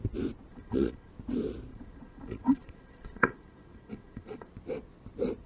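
Fine-liner pen nib drawing short hatching strokes on paper, close to the microphone. The strokes come about two a second, with one sharper, louder tick about halfway through.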